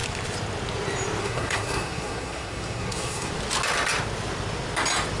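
Metal kitchen clatter: a perforated stainless ladle and stainless trays clinking, a sharp clink about one and a half seconds in and two short rattling clatters near the end, over steady background noise.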